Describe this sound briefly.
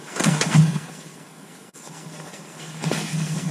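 Camouflage fabric pop-up hunting blind being unfolded and pulled upright: the fabric rustling and flapping.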